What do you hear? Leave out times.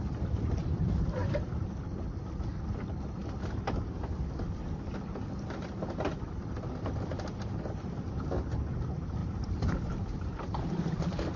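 Small fishing boat's motor running steadily under a string of pots being hauled, with a few sharp knocks and clicks from the rope and hauling gear.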